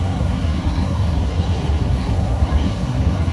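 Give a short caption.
Two small foldable camera quadcopters, an M3 Max and an F198, hovering, with a faint steady propeller buzz over a steady low rumble.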